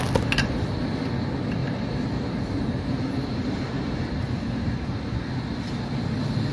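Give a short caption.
Diesel engine of a MAN TGM 18.290 refuse truck running as the truck pulls away and drives off, a steady low rumble.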